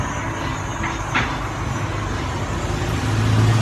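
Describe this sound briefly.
Steady background traffic hum.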